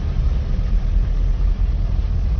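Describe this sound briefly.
Steady low rumble of a car's engine and tyres heard from inside the cabin while driving slowly through busy street traffic. Brief voices and short horn toots from the street sound over it.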